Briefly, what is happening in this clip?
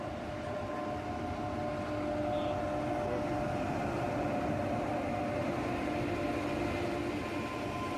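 Transnet electric freight locomotives running past at close range: wheel-on-rail noise with several steady humming tones.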